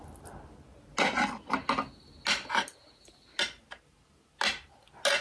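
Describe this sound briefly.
Chopsticks clicking and knocking against each other and the bowl.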